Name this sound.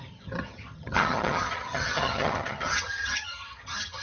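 pig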